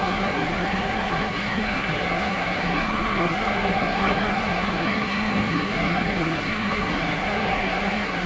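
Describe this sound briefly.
Laboratory super-speed tire test wheel spinning an ordinary car tire against its drum, a steady mechanical whine that slowly rises in pitch and grows louder as the machine speeds up.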